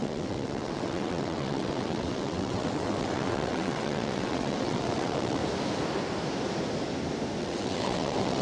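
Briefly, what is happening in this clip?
Ocean surf breaking and washing up a sandy beach.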